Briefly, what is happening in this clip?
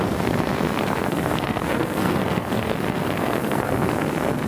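DJI quadcopter's electric motors and propellers buzzing steadily in flight, with wind noise on the microphone.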